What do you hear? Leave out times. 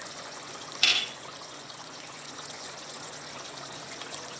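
Mushroom curry gravy simmering in a kadai, a steady soft bubbling.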